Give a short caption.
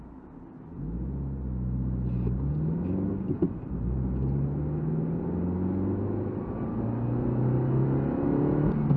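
Nissan Micra K12's engine, heard from inside the cabin, pulling away and accelerating through the gears.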